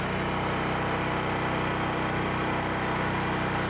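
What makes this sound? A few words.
engine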